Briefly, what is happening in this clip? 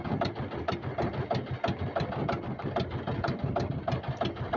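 Small boat engine running steadily, with an even, rapid pulse and no change in speed.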